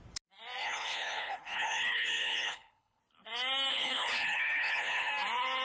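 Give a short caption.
Sheep bleating.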